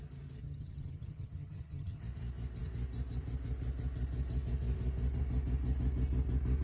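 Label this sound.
car engine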